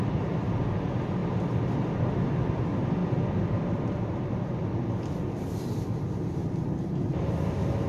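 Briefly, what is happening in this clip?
A car being driven on the road, heard from inside the cabin.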